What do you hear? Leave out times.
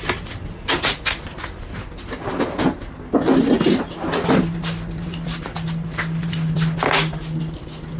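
Workbench handling noises: clicks and knocks of a metal ruler, pencil and steel C-clamp being moved and set down on a sheet of MDF.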